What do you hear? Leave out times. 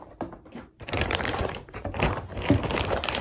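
Clear plastic garment bags crinkling and rustling as clothes are handled and pulled out of them. The sound comes in two busy stretches with a quieter gap between.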